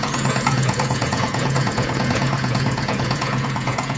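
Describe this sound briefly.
1919 Märklin 4135 toy steam engine running under load, driving small Märklin workshop models through string belts and pulleys: a rapid, even mechanical clatter with a steady low hum and a thin high whine that wavers. The piston is unoiled, so the engine runs below its proper speed.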